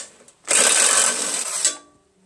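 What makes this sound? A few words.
cordless drill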